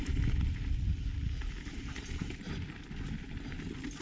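Mountain bike riding fast down a rough dirt trail: wind rumbling on the camera microphone, with the tyres crunching and the bike rattling and knocking over rocks, loudest about half a second in.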